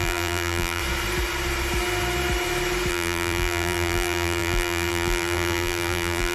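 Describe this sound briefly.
Makita 700C compact router, run as a CNC spindle, whining steadily at a constant pitch as its carbide burr bit cuts a black sheet.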